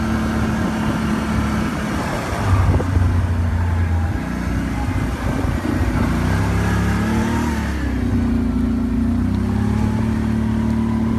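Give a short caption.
ATV engine running steadily at speed under way.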